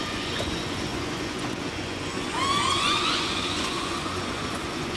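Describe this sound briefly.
Killer whale calls.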